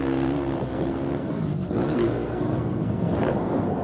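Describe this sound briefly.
Motocross dirt bike engine heard from the rider's helmet camera, revving up and dropping back again and again as the rider works through the gears.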